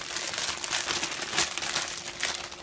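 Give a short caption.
Clear plastic bags holding model-kit runners crinkling and rustling as they are lifted and shuffled by hand.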